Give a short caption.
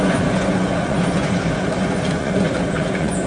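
Heavy diesel dump trucks running on a muddy road.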